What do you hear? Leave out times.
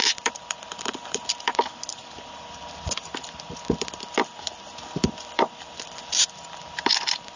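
Irregular clicks, taps and scrapes of small steel pins and a 3D-printed plastic pistol frame being handled and fitted, sped up fourfold, with a few louder clusters of clicks.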